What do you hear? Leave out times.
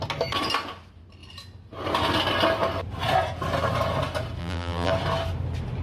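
Metal tools and steering-rack parts clinking and knocking as they are handled.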